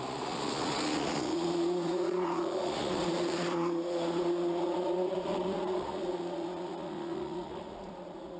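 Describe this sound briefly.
Lamborghini sports car engines revving as the cars accelerate, pitch rising and falling through gear changes.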